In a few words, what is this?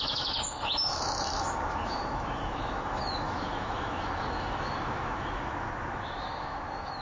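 bird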